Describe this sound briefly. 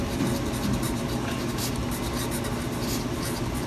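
Pencil writing on a paper worksheet: faint scratching of the lead over paper as a few words are written out by hand.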